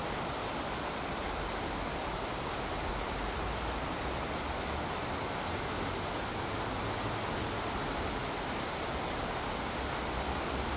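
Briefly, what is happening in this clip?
Steady rush of a fast-flowing stream running beside the boardwalk, an even hiss of water with no let-up. A low rumble comes and goes beneath it.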